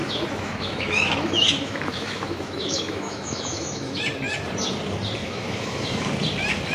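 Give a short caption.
Small songbirds chirping, short high calls scattered throughout, some in quick runs of repeated notes, over steady outdoor background noise.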